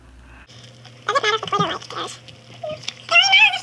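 A child's high voice making two wordless, wavering vocal sounds, one about a second in and a louder one near the end, over a faint steady hum.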